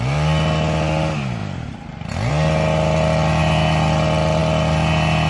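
Small engine of a gas-powered landscaping tool revving up, easing off about a second in, then throttling back up and running steadily at high speed.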